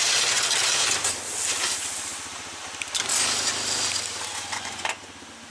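A 2007 Yamaha Rhino 660 UTV's single-cylinder engine running under load as it pushes snow with a 48-inch plow blade, with a loud hiss of snow scraping and spilling along the blade. The sound drops off sharply about five seconds in as the machine comes to a stop, and the engine hum fades away near the end.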